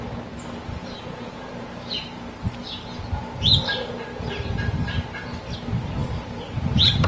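Small birds chirping at a feeding spot: short high chirps and quick falling notes, scattered and irregular. A low rumble builds near the end.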